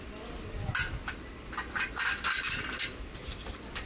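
Sharp metallic clinks and taps of nuts and bolts against the steel frame of a sewing-machine stand as nuts are fitted by hand: a scattered run of clicks, several close together around the middle.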